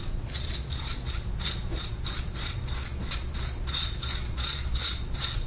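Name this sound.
ratchet wrench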